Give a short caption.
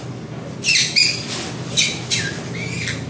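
Green-cheeked conure giving a string of short chirps and squawks, about six in all.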